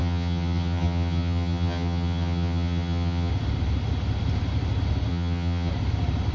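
A large truck's engine idling steadily: an even, low rumble.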